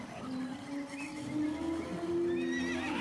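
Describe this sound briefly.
A run of overlapping animal calls.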